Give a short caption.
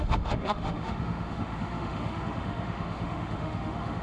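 Mercury outboard motor driving a bass boat under way: a steady engine drone with the rush of the wake.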